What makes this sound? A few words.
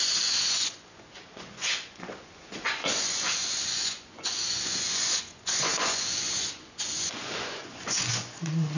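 spray can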